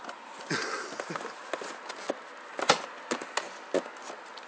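Handling noise: scattered clicks and knocks, the loudest about three seconds in.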